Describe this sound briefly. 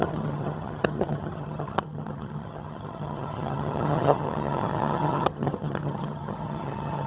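Fireworks display: a dense barrage of sharp bangs and crackles over a continuous rumble.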